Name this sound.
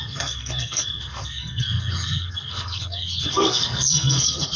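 chicks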